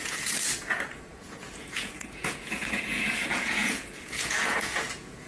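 Packing tape and cardboard of a shipping box being picked at and scraped open: scattered scratches and small crackles, with a longer rasping scrape about three seconds in.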